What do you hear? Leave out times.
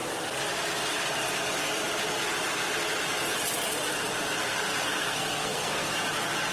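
Rear differential of a 1995 Dodge Ram pickup running in gear with the rear wheels spinning off the ground, a loud, steady mechanical growl over the engine. The noise grows louder with speed and is most likely from worn pinion bearings.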